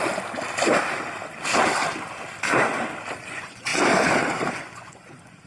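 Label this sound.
water splash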